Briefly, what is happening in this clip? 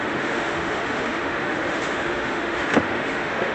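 Steady low hiss of room noise.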